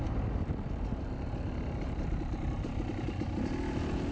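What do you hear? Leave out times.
Dirt bike engine running hard at high revs, its pitch wavering with the throttle.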